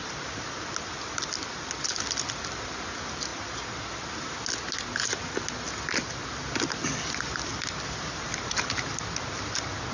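Footsteps in sandals on stone steps strewn with dry leaves: scattered crunches and clicks, the sharpest about six seconds in, over a low steady outdoor hiss.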